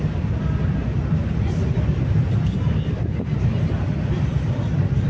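Ferry engine running with a steady low drone, over the rush of choppy water and wind, with voices in the background.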